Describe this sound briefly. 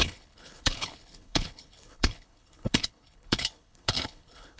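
A curved machete-type blade hacking through brush and branches.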